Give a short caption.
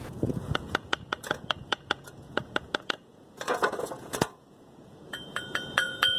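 Freshly cast stainless-steel parts knocking together as they are handled.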